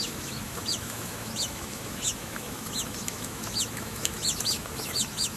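Eurasian coot chicks giving thin, high begging peeps, each a short up-and-down note, repeated about two to three times a second over a steady low background noise.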